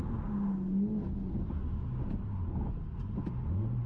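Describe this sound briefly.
Toyota JZX100 Mark II's engine revving hard while drifting, heard from inside the cabin: the pitch climbs and drops back over and over as the throttle is worked through the corners.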